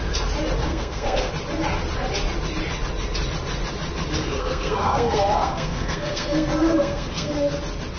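Colored pencil shading on paper: faint, repeated scratching of the pencil lead stroking back and forth.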